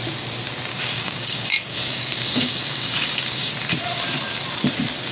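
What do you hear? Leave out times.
Turkey wings sizzling steadily on the cast iron grate of a charcoal kettle grill. Metal tongs clack on the grate now and then as the pieces are turned.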